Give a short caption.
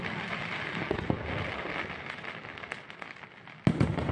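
Aerial fireworks display: a dense barrage of shell bursts with rapid crackling.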